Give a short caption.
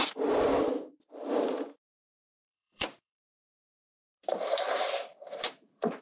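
Small magnetic balls clicking and snapping together in quick runs of sharp clicks, with stretches of rattling as they roll and jostle against each other.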